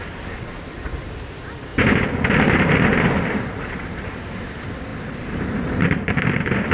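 Aerial fireworks bursting in the distance: two volleys of bangs and crackling, one about one and a half seconds in and another from well past the middle to the end.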